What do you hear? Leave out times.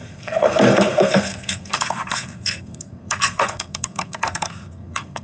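Typing on a laptop keyboard.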